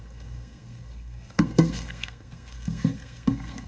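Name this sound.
spray bottle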